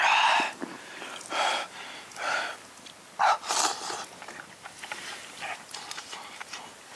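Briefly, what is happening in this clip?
A man's sharp, breathy huffs and puffs through an open mouth while eating scalding hot food, airing out his mouth.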